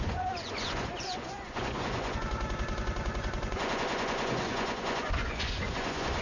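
Rotary-barrel minigun firing a long, rapid, continuous stream of shots.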